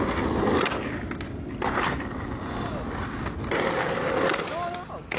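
Skateboard wheels rolling on pavement, broken by several sharp clacks of the board being popped, landing and hitting the ground. Near the end there are a few short gliding tones.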